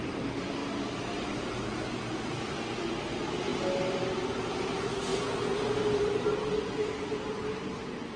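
Rubber-tyred Santiago Metro Line 1 train pulling away from the platform. It makes a steady rumble with a motor whine that rises in pitch as it gathers speed, then eases off near the end.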